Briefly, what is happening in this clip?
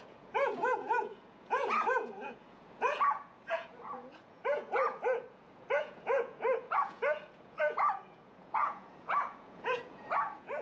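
A dog barking over and over in quick runs of several barks, with short pauses between runs.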